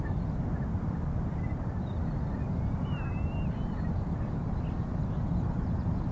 Soundscapes > Nature
seabird conversations 2 - baywood - 12.25
Various birds along the shoreline, out in the water, and in the sky talk and sing.
estuary, shore-birds